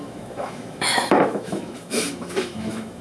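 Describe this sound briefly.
Kitchen dishware clinking and knocking, with a ceramic mug set down on the countertop.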